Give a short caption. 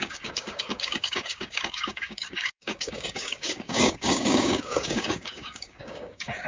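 Close-up eating sounds: slurping and sipping of thick corn soup from spoons, and slurping of noodles, with many short clicks and smacks throughout.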